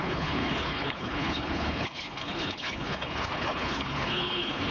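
Street traffic noise with a motor vehicle engine idling close by, running steadily over a constant hiss.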